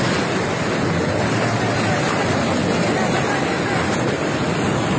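Steady rush of white water churning through a river rapid.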